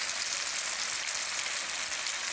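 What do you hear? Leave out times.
Honeycomb-cut pork belly, shiitake and oyster mushrooms, garlic and green onion sizzling steadily in a frying pan.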